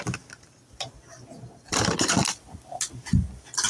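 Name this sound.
card pack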